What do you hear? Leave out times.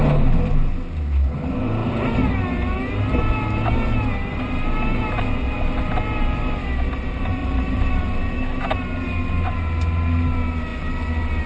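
Off-road 4x4 engine running under load, its pitch rising and falling as the throttle is worked.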